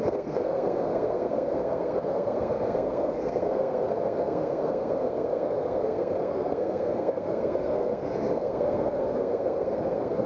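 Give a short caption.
Steady, muffled rushing drone of the Raptor 1600 FPV plane in flight, as heard by its onboard GoPro Hero 3: the electric motor, propeller and airflow blended together, with a few brief dips.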